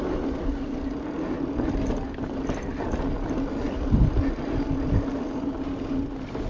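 Steady rolling rumble of a downhill ride, with a low hum and two heavier knocks about three and a half and four and a half seconds in.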